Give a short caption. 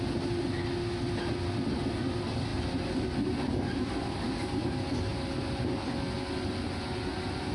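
Shinano Railway 115 series electric multiple unit running, heard from inside the car: the steady drone of its DC traction motors and the rumble and clatter of the wheels on the rails. The motor tone climbs slowly as the train gathers speed.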